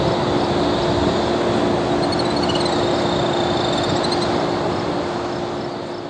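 A departing GO Transit commuter train moving away, heard as a steady rumble with a constant low hum that grows slowly fainter toward the end. Midway, a bird chirps a short run of high whistled notes.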